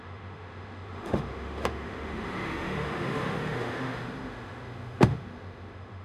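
Car rear door unlatched with two clicks, a swell of outside noise while it stands open, then the door shut with a single loud thud about four and a half seconds in.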